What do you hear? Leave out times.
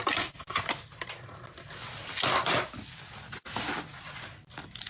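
Clear plastic cutting plates and a metal square die from a Stampin' Up! Mini Cut & Emboss machine clacking and clicking as the die-cut sandwich is pulled out and taken apart.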